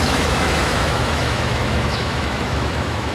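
Street traffic: a car passing close by at the start, over a steady low rumble of traffic that eases off slightly.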